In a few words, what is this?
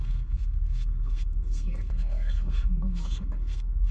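kitten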